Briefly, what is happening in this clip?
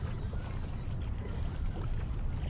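Wind rumbling steadily on the microphone, with three faint, short high chirps over it.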